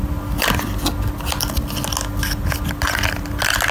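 Hands handling and opening a small box of microphone accessories: a sharp click about half a second in, then scattered clicks and rustles of packaging, busiest near the end.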